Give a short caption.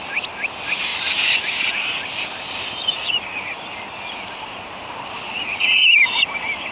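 Tropical rainforest ambience: birds calling with many short quick chirps over a steady high-pitched insect drone.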